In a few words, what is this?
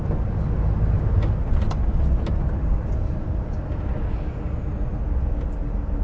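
truck engine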